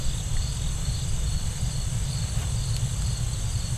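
Insects chirping steadily: a high continuous trill with a second, lower chirp pulsing about three times a second. Under them is an uneven low rumble, which is louder than the insects.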